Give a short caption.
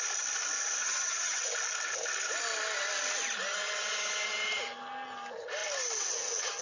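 RC excavator's electric motors whining in repeated swells that rise and fall in pitch as it swings and works its arm, with a steady high hiss under them.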